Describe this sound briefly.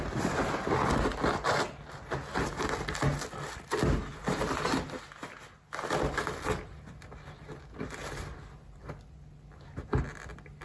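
Paper towel roll crinkling and tearing as a cat claws and grapples with it. The sound comes in bouts of rustling with sharp clicks, broken by near-quiet pauses.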